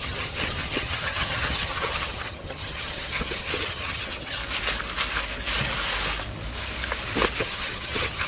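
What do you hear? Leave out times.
Wet squelching and rubbing in uneven bursts as hands massage a paste marinade into a whole raw chicken, with small clicks throughout.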